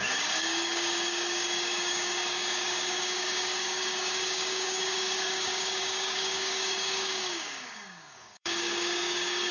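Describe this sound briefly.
Electric stand mixer's motor whirring as its twin beaters mix flour, coconut and water into a thick cake batter.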